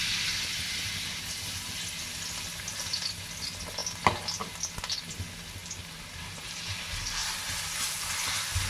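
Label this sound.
frying garlic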